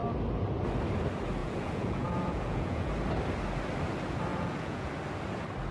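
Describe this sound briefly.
Ocean waves breaking and seawater rushing over rocks, with wind on the microphone.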